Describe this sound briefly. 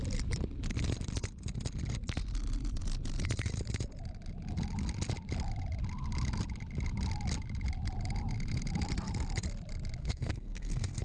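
Heavy rumble of wind and handling noise on a mountain biker's GoPro microphone, with scattered clicks and rattles of the bike on a rough trail.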